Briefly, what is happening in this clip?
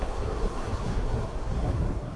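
Honda XL750 Transalp's parallel-twin engine running on the move, with a steady low rumble of engine and road noise picked up by a bike-mounted action camera.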